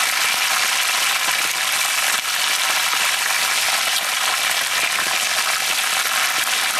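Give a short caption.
Chicken drumsticks frying in a pan of hot oil.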